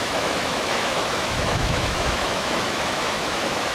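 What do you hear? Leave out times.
Shichirigataki waterfall rushing steadily down rock into its plunge pool: a dense, unbroken hiss of falling water.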